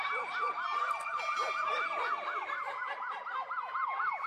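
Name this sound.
siren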